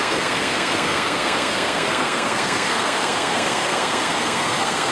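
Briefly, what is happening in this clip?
Glacial meltwater stream rushing through whitewater rapids over rocks, a loud, steady, unbroken rush of water.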